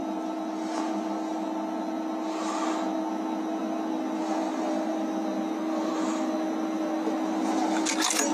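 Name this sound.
air rifle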